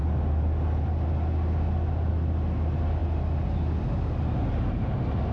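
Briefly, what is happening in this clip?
Leopard 1A5 main battle tank on the move, its V10 multi-fuel diesel engine running with a steady deep drone under load.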